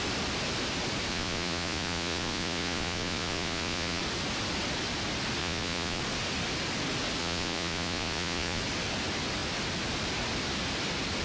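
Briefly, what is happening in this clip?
Steady, loud rush of airflow over a wing-mounted camera on a small plane in flight. It is an even noise with no clear engine note.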